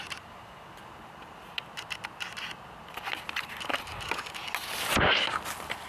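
Handheld camera handling noise: scattered clicks and knocks, growing more frequent, then a louder scraping rub near the end as fabric brushes over the microphone.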